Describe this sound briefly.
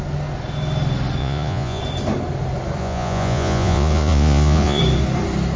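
A motor vehicle passing on the road.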